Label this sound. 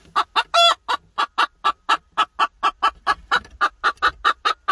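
chicken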